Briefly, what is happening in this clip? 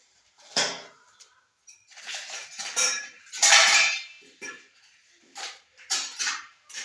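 Wooden spatula scraping and knocking against a stainless steel mixing bowl while cake batter is mixed, with irregular clatters of bowls and utensils on the counter.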